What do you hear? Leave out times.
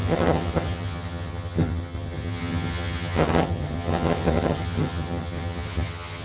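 Aerial fireworks bursting.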